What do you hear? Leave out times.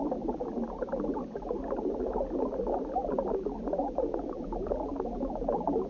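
Underwater ambience: a steady stream of water bubbling and gurgling over a low rumble.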